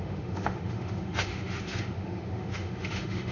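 Kitchen knife cutting cucumbers lengthwise into strips on a cutting board: a few separate crisp cuts and taps of the blade against the board, over a steady low hum.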